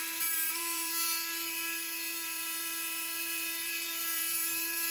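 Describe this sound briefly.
Rotary tool with a cutoff wheel whining steadily at high speed, with repeated bursts of grinding as the wheel is touched to the steel of a Leatherman Wave to take material off an edge.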